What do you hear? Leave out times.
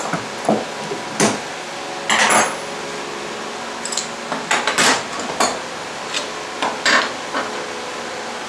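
Wooden handscrew clamps, a wooden stop block and hand tools being handled and set down on the table saw's steel top: a string of irregular knocks and clatters.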